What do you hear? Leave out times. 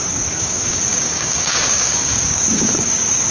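Insects chirring steadily in one continuous high tone.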